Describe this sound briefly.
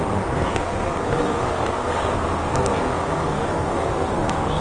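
Open-field ambience: a steady hiss-like background with scattered small bird chirps and a faint steady low hum.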